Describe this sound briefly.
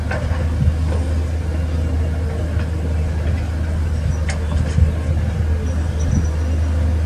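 Diesel engines of working hydraulic excavators, a Caterpillar and a Hyundai, running with a steady low drone, broken by a few sharp knocks.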